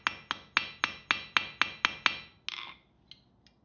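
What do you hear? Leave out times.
Small hammer tapping lightly and quickly on steel over an anvil, peening over the pivot rivet of a forged steel nutcracker.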